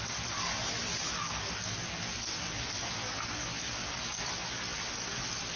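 Steady rain falling on forest foliage, an even hiss with sharper drips landing now and then.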